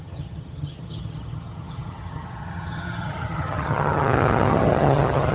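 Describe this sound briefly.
Knocking on a wooden front door.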